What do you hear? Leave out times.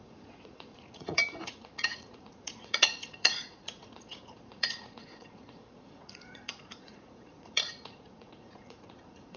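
Metal spoon clinking and scraping against a bowl of rice: about ten short, irregular clinks.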